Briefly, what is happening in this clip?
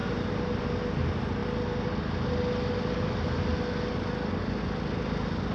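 Caterpillar 374F excavator's diesel engine running steadily under load, with a steady whine over the engine noise.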